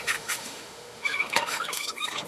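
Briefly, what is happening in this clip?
Small birds chirping and twittering on and off, mixed with light knocks and clicks from a plywood box and its flap being handled.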